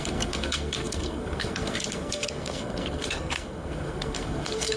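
Irregular light clicks and clinks of camping gear being handled, a dozen or more sharp ticks scattered through the few seconds.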